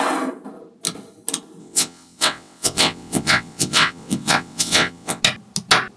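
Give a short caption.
Small neodymium magnet balls clicking as they snap together and onto a block of magnet balls.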